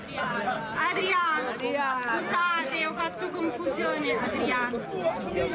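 Several people talking at once, overlapping chatter with no single clear voice.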